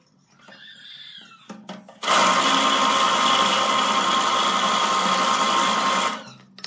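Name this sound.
drill press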